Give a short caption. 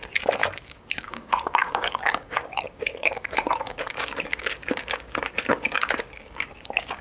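Close-miked chewing of chewy tapioca pearls with the mouth closed.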